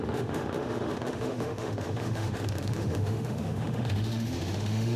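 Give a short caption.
Engines and exhausts of lowered classic Japanese cars, including a Nissan Skyline C10, running as the cars pull slowly past one after another.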